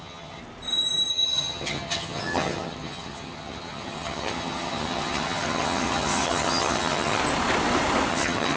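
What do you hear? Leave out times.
Automated side-loading recycling truck working curbside carts: its diesel engine runs and revs up and down, the air brakes squeal and hiss as it stops, and sharp clanks and knocks come from its hydraulic arm handling the carts.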